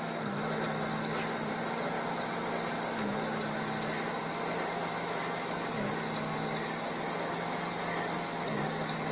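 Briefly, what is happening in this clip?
Atlas O-gauge turntable's motor running as the bridge rotates.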